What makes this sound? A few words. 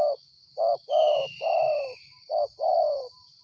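dove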